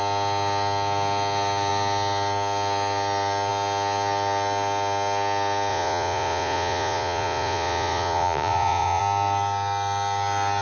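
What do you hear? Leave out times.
Wahl 9243-4724 corded hair clipper running with a steady buzz as its blade is run through forearm hair.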